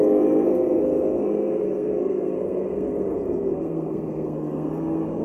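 Electric motor and gear drivetrain of a scale RC crawler truck whining at a steady pitch, dropping to a lower pitch a little past halfway as it slows.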